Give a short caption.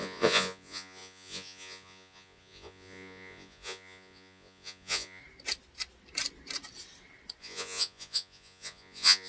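Craft knife blade scraping and clicking against a small wooden bed post as dried excess glue is trimmed off, in short, faint, irregular strokes.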